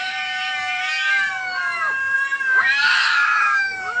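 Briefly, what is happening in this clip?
Angry domestic cat caterwauling.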